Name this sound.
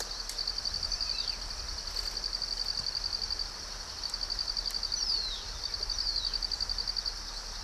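insect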